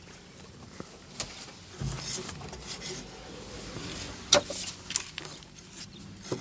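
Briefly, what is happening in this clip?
Irregular knocks, bumps and rustling as a handheld camcorder is moved about aboard a small wooden sailboat.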